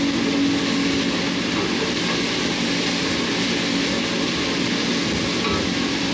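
Diced onions and garlic sautéing in a pot: a steady sizzle as a spatula stirs them, with one short knock about five and a half seconds in.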